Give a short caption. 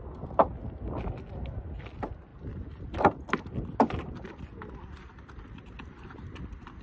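A horse's hooves and a person's boots crunching on rocky gravel and knocking on a wooden plank bridge as the horse is led across, with scattered sharp knocks throughout.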